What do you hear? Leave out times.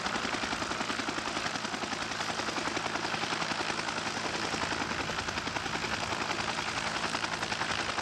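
UH-1 Huey helicopter running on the ground, its two-blade main rotor turning at speed. The blades make a steady, rapid chop over the engine's hum.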